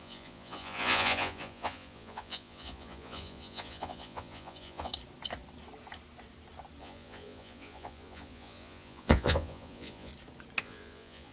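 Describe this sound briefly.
Scattered light clicks, taps and small metallic clatter from hands working a screw loose and handling parts of a partly dismantled Robinair vacuum pump.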